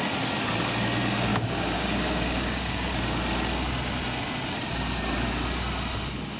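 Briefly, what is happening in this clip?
Fendt Vario tractor's diesel engine running under load while ploughing, with the rush of the working machine.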